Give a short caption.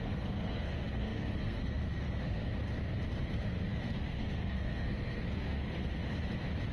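Cabin noise of a Hokkaido Shinkansen bullet train running on the line, heard from inside the passenger car: a steady low rumble of wheels on rail with a faint steady high whine.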